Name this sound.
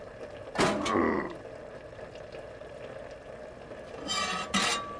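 kitchen sounds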